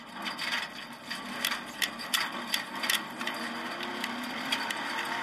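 Offroad rally car driven hard on a gravel track, heard from inside the cabin: the engine runs under load beneath a constant clatter of sharp knocks and rattles as the car jolts over the rough surface.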